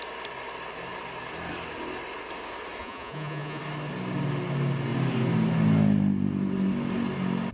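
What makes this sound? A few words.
motorbike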